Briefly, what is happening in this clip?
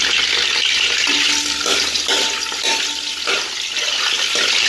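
Curry leaves, pandan leaf and whole spices sizzling steadily in hot oil in a steel pan. There are several sharp taps and scrapes against the pan, a few with a brief metallic ring, as they are stirred.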